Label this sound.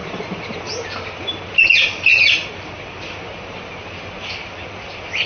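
bird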